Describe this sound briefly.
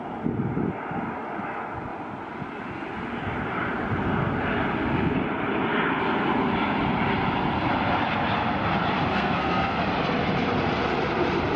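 Jet airliners on landing approach passing low overhead, a steady loud engine sound.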